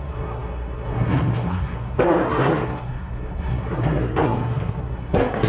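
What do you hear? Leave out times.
Pot-washing at a stainless steel sink.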